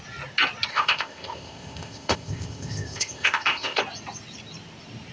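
Screwdriver working the screw of a newly fitted compressor terminal on a split AC outdoor unit: scattered metal clicks and scrapes, with a sharp click about two seconds in. Under it runs a low steady hum, and birds call faintly.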